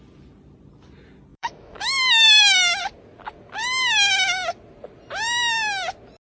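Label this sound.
kitten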